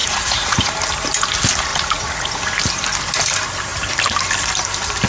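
Water splashing and dripping in a stainless steel bowl as hands squeeze and rub soaked dried shiitake mushrooms, with irregular small splashes and clicks.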